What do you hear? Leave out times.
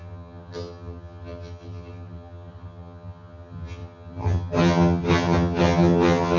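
Hand tools and parts being worked on a dismantled tractor engine.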